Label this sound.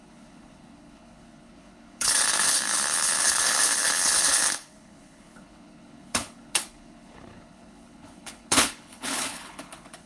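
welder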